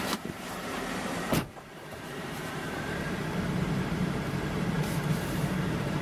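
2012 Chevy Silverado 3500HD pickup's engine idling steadily, heard from inside the cab. A sharp knock sounds about one and a half seconds in.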